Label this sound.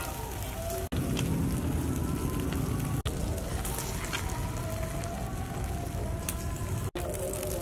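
rooster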